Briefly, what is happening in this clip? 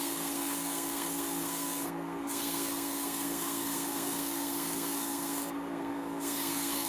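Iwata Neo airbrush hissing as it sprays paint, cut by short pauses when the trigger is let off.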